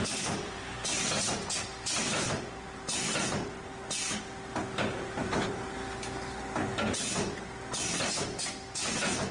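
Multi-lane bag-forming and sealing packaging machine running through its cycles: short bursts of air hiss about once a second, with mechanical knocks over a faint steady hum.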